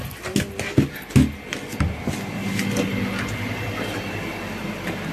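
A few knocks and bumps as the phone is carried and handled, the loudest about one and a half seconds in, followed by a steady low hum that continues to the end.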